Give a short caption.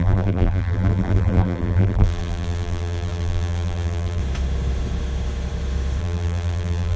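A boat's inboard engine running steadily, a low drone.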